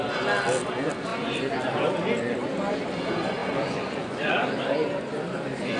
Sevilla, Provinz Sevilla, Spanien - Sevilla - Basilica de la Macarena - white night
Inside the Basilica de la Macarena during the white night. The sound of people inside the Basilica talking.
international city sounds - topographic field recordings and social ambiences